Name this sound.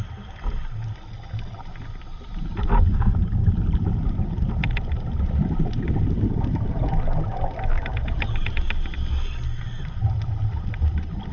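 water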